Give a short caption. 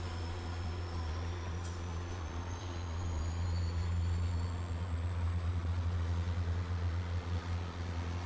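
Metra bilevel commuter train pulling away from the platform and gathering speed, pushed by a diesel locomotive at the rear. A steady low diesel engine drone runs under a high whine that rises steadily in pitch as the train accelerates.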